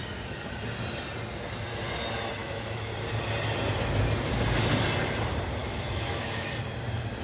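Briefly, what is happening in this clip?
Double-stack intermodal well cars rolling past on steel wheels: a steady loud rumble and hiss of wheels on rail, with bursts of sharp clacking.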